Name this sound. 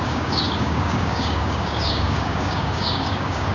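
spray bottle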